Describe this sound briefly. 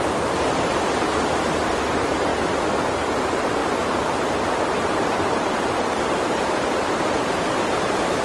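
Steady, even rushing noise like running water, with no breaks or changes.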